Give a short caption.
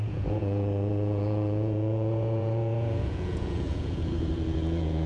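Kawasaki Z900's inline-four through a Yoshimura full exhaust system, accelerating hard several times, its pitch climbing on each pull and dropping back at the upshift, with one quick rev that rises and falls.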